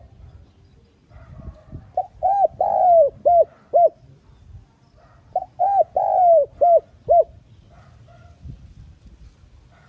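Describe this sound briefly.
Spotted dove cooing.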